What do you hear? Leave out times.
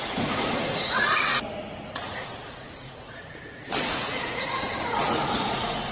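Badminton rally.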